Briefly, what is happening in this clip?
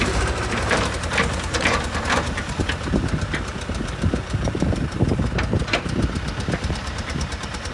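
John Deere 310G backhoe loader's diesel engine running under load as the backhoe boom, dipper and bucket are worked.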